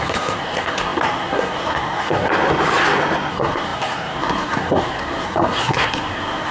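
Stiff game cards and paper instruction sheets being handled on a wooden table: a string of light, irregular taps and clicks, with a short paper rustle about halfway through.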